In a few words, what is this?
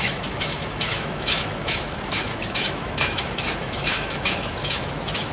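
metal scrap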